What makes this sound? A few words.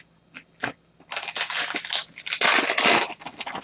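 card pack wrapper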